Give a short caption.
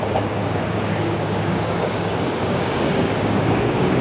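Limited express Fujisan, an Odakyu 60000-series electric train, passing over the level crossing with wheels clattering over the rail joints.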